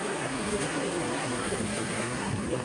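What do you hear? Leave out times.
Sea waves surging and breaking against a rocky shore, a steady loud wash of surf, with wind buffeting the microphone.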